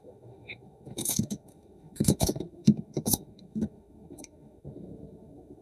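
Computer keyboard keys clicking softly in a few short runs as a terminal command is typed and entered.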